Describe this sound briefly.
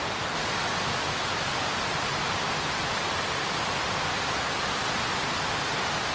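Steady, loud rush of the Dynjandisá river's waterfalls and the rapids below them, an even roar of falling and tumbling water with no change.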